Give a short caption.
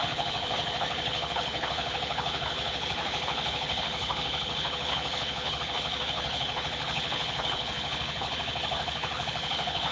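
Vertical band sawmill running steadily, its blade cutting lengthwise through a large wooden slab, with a constant high whine over a low mechanical drone.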